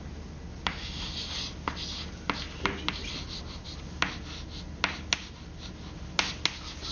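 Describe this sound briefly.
Chalk writing on a chalkboard.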